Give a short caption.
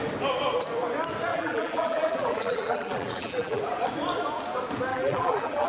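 Basketball being dribbled on a hardwood gym floor during live play, with players' voices echoing in the large hall and a couple of brief high-pitched squeaks.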